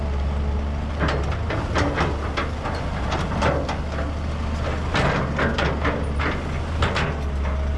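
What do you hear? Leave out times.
Heavy diesel machinery running steadily: a dump truck's engine and a Caterpillar 320GC excavator working as it loads the truck with soil.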